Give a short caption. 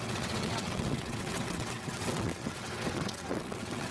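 A heap of freshly landed dolphinfish and tuna flapping and slapping on a wet boat deck and against each other: a dense, continuous patter of wet slaps.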